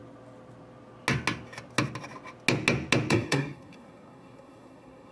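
A metal spoon knocking and clinking against the bowls while scooping ice cream: about ten sharp taps in two quick runs, between about a half and three and a half seconds in.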